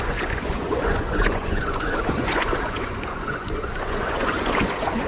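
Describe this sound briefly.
Shoreline ambience: water moving and wind, with scattered short clicks and knocks.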